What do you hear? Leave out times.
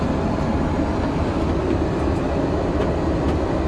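Steady roar of engines and airflow inside a Boeing 737-800 cabin in cruise.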